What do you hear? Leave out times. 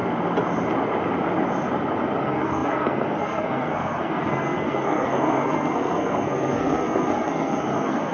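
Steady drone of distant motor engines.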